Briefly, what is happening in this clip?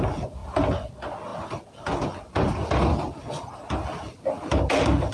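Whiteboard being wiped clean by hand: a string of irregular rubbing strokes and soft knocks against the board.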